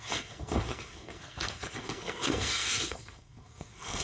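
Cardboard gatefold LP jacket being handled and a paper inner sleeve drawn out of it: faint rustling with a few light taps, and a longer scraping rustle about two and a half seconds in.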